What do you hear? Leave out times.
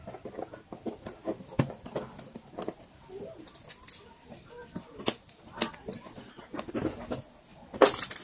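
Stiff plastic strips of a woven plastic bayong bag crinkling and rustling as they are handled, with scattered clicks and snips from scissors trimming the strip ends.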